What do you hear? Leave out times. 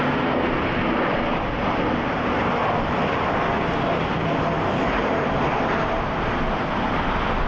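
Jet airliner engines running at the airport.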